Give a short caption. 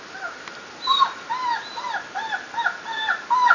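Very young German shepherd puppies whimpering and squealing, played back from a video.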